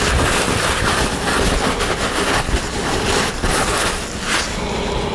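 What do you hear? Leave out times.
Paper towel rustling and crinkling as it is rubbed over and dabs marinade off a pork tenderloin.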